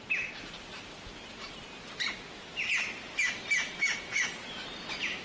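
Juvenile green woodpecker giving short, sharp calls: single notes here and there, with a quick run of five, about three a second, near the middle.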